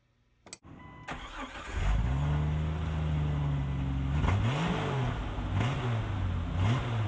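A car engine starts about one and a half seconds in, runs steadily, then is revved in three short blips, each rising and falling in pitch.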